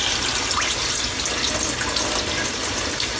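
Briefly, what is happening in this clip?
Kitchen tap running steadily into the sink while diced raw chicken breast is rinsed under it, with a few light knocks.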